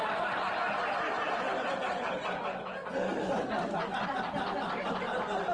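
Audience laughing, loud and sustained, in response to a punchline.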